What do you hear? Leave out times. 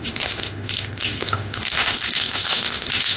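Plastic wrapper of a Magic.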